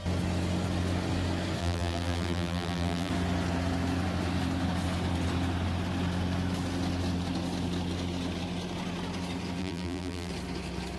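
JCB Fastrac tractor's diesel engine running steadily with a low hum as it pulls a Krone loader wagon close past. The sound cuts in abruptly just after the start and eases off a little toward the end as the rig moves away.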